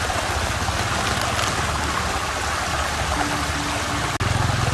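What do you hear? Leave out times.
Steady rushing water.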